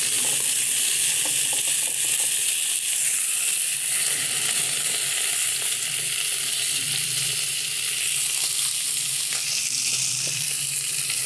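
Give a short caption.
Sliced pork belly frying on a thick iron griddle plate (Yokozawa Teppan): a steady sizzle with fine crackling of the rendering fat.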